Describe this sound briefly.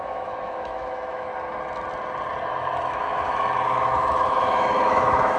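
Piko model class 612 Regio-Swinger railcar running on the track, its ESU V4.0 sound decoder playing diesel engine sound through the model's small speaker, mixed with the clatter of its wheels and motor.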